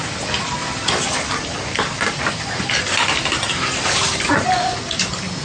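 Metal spoons clinking and scraping against ceramic plates and bowls during a meal: a scatter of short, sharp clinks at uneven intervals.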